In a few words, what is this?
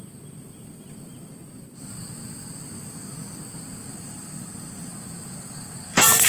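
air rifle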